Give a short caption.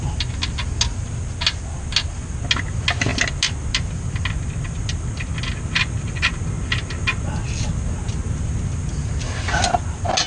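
Irregular light metallic clicks and clinks of hand tools and fittings being worked under a car.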